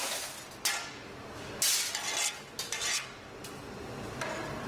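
A metal tool clinking and scraping against large blown-glass cylinders, with a few sharp glassy knocks, the loudest about one and two seconds in.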